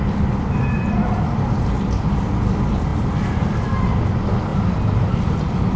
Porto, Rua da Senhora das Verdades - woman cleaning stairs
Oporto, Portugal, 13 October 2010